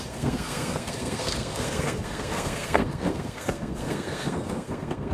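Canvas sails of a wooden schooner flapping and shaking as they are hoisted, with irregular clatter from the rigging. Wind buffets the microphone throughout.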